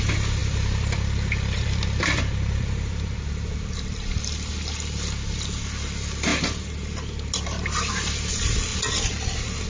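Curry paste sizzling in a pan as water is added, with a spoon stirring and knocking against the pan about six times.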